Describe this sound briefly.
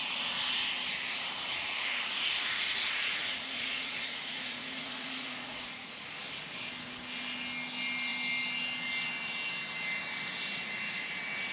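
Embraer Legacy 550 business jet's turbofan engines running on the airfield.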